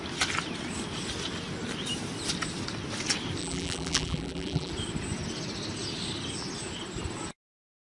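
Outdoor field ambience: insects chirping steadily with small birds calling, and a few sharp clicks in the first half. The sound cuts off suddenly near the end.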